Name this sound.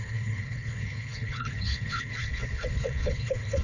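wolf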